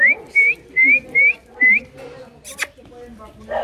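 A person whistling five short rising notes in quick succession, followed by a single sharp click.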